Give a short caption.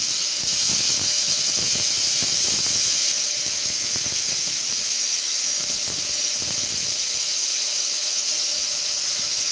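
CNC laser cutter slicing 3 mm stainless steel sheet: the assist-gas jet at the cutting nozzle makes a loud, steady, high hiss, with faint steady hum tones underneath.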